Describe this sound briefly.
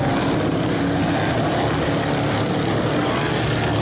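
Engines of a pack of Sportsman-class dirt modified race cars running laps, a steady drone whose pitch rises and falls gently as the cars go around the oval.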